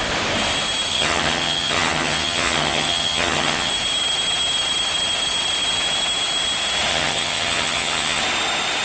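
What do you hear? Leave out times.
Jet engine of a jet-powered drag truck running with a loud steady rush and a high whine.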